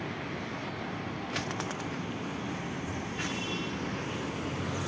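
Steady low rumble of a Tatra T3E tram standing at its stop, with a few light clicks about one and a half seconds in and a brief higher sound about three and a half seconds in.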